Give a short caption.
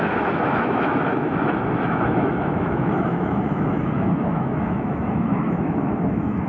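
Jet engines of a formation of BAE Hawk display jets passing overhead.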